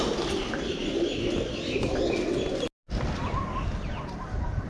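Birds calling, with low cooing and a few faint chirps, over a steady outdoor background; the sound drops out for a moment about three seconds in.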